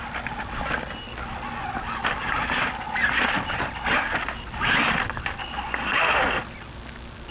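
Axial Yeti RC truck crawling over a pile of loose rocks: irregular clattering and knocking of its tires and chassis on the stones, with short bursts of electric motor whine, the loudest stretch in the second half.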